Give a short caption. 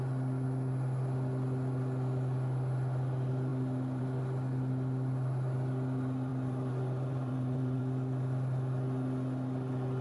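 Turboprop airliner heard from inside the cabin on landing.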